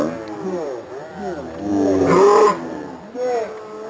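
Men's voices shouting and calling out across an outdoor football pitch, overlapping, with the loudest shout just over two seconds in.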